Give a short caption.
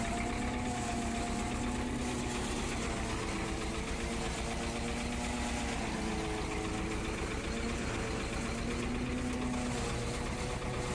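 Farm tractor's diesel engine running steadily, with a drone that wavers a little in pitch.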